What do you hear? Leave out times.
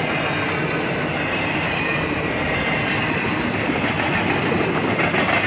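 Intermodal freight train cars rolling past close by: steel wheels clattering over the rail joints, steady throughout.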